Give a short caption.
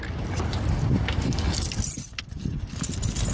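Wind buffeting the microphone as a low rumble, with clicks and rustles from a handheld camera being moved.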